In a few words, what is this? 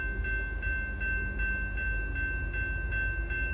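crossing bell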